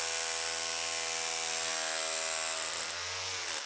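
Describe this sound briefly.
Electric rotary hammer driving its bit into a bowling ball to break out the thumb insert, running in several long bursts with short stops between them, the motor pitch rising and falling as it bears down.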